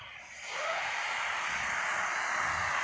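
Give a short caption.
Narrow-gauge steam locomotive letting off steam.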